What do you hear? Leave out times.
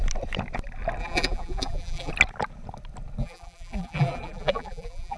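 Seawater sloshing and gurgling close around the microphone, with bubbles, splashes and sharp knocks.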